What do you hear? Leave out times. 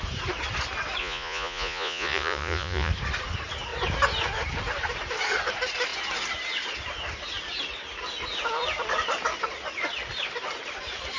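A flock of caged Arab laying-breed pullets clucking, many short calls overlapping without pause.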